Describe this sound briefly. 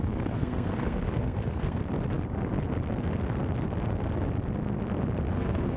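Drone motors and propellers buzzing steadily, with wind rushing over the microphone.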